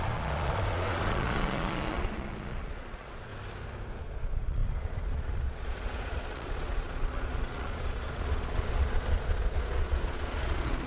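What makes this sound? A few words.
tractor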